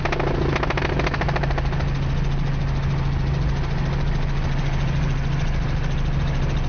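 Helicopter cabin noise in flight: a steady low drone from the engine and main rotor with a fast, even pulsing of the blades. A higher buzzing joins it briefly from about half a second to one and a half seconds in.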